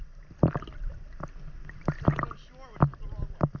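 Small waves slapping and sloshing against an action camera held at the water surface while swimming: about a dozen sharp, irregular water splashes.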